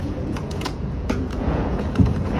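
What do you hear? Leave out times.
Paper rustling as textbook pages are turned and handled, with small handling clicks.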